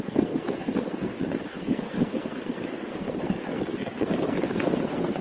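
Wind buffeting the microphone in a rough, fluttering rumble, with the noise of a moving car under it.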